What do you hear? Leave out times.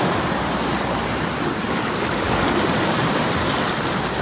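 Ocean surf.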